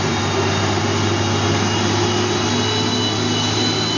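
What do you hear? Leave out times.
UD Quester heavy diesel trucks climbing a steep grade under load, one of them carrying steel, their engines running steadily and hard, with a thin high whine above the engine note.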